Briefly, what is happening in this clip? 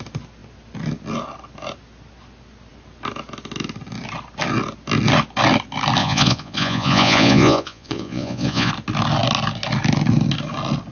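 A stick rubbed and scraped back and forth across the rows of small round resin drills of a finished diamond painting, making irregular scratchy rasps.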